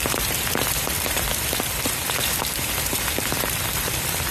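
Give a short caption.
Steady rain falling on leaves and the ground.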